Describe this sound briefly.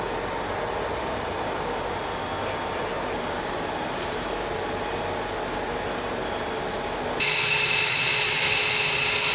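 Steady jet engine noise.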